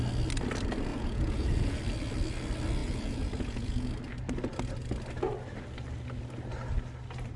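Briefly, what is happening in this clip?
Riding noise from a 2019 Santa Cruz Blur mountain bike on a dirt singletrack: a steady low rush of wind across the action-camera microphone and tyres rolling over dirt. A few short knocks and rattles come from the bike over bumps.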